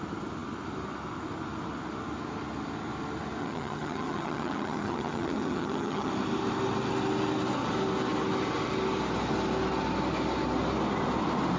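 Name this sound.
truck engine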